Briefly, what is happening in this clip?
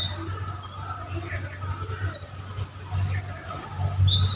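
A bird chirping faintly.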